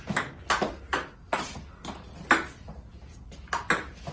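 Table tennis rally: a celluloid-type ping-pong ball clicking off the racket, faced with XIOM Omega VII China Guang rubber, and the table in quick alternation, a few sharp clicks a second.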